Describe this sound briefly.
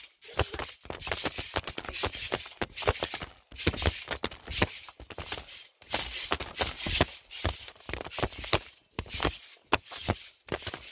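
A phone being tossed on a bouncing trampoline mat.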